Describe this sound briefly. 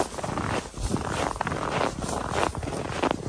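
Footsteps in snow, one after another at a walking pace.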